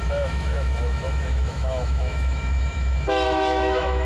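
Freight train rolling through a grade crossing: a low steady rumble of the passing cars with the crossing bell ringing. A horn starts suddenly about three seconds in and holds to the end.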